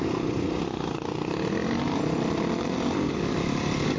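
Single-cylinder supermoto motorcycle engine under way, accelerating away from an intersection, its pitch climbing about halfway through, with wind rush on the helmet microphone.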